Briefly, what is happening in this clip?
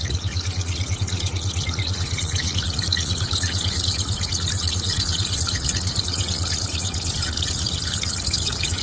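Aquarium water trickling and dripping steadily, with a low steady hum underneath.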